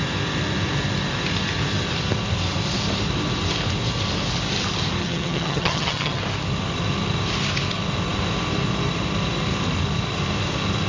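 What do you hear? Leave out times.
Steady, loud hiss and hum of a worn analogue film or tape recording, with a few faint clicks or knocks.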